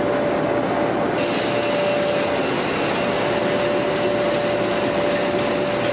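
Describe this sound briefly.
Ultra Coat 1020 spot UV coater running.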